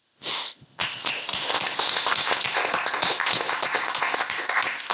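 Small audience clapping: applause that starts about a second in, with individual claps standing out, and thins out near the end.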